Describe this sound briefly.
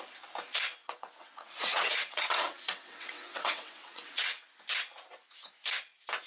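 Nail gun firing brads into pallet-wood frame corners.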